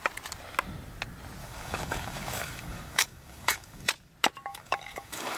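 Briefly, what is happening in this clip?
Hatchet chopping firewood into kindling on a wooden chopping block: a series of sharp, separate chops.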